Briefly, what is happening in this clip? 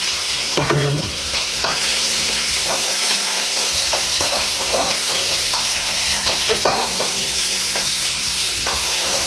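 Komatsuna stems and Sichuan pepper stir-frying in hot oil in a wok: a steady sizzle, with a metal ladle scraping and clinking against the wok many times as the greens are tossed.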